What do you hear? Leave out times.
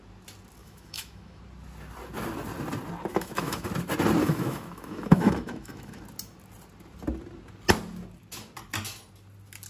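Slime being squeezed and worked by hand, with wet crackling and clicking in two bouts and a quiet spell between them.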